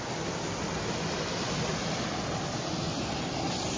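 Small waterfall pouring over rock into a pool: a steady rushing and splashing of water.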